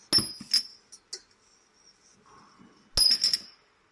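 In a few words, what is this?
metal parts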